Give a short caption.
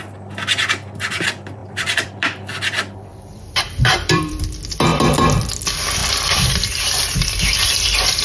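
Kitchen knife cutting raw beef into cubes on a wooden cutting board: irregular sharp taps of the blade on the board over a faint steady hum.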